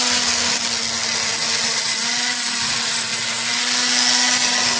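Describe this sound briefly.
Electric angle grinder with a flap disc grinding rust off an iron railing: a steady motor whine over the hiss of the disc on the metal.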